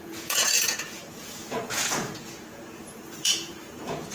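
A cooking utensil clinking and scraping against a metal pot of boiling noodles while stirring: a sharp clink about half a second in, a softer scrape around two seconds, and another sharp clink about three and a half seconds in.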